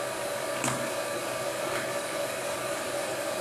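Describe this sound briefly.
Myford lathe running steadily, its electric motor and belt-driven spindle spinning the chuck with a steady hum.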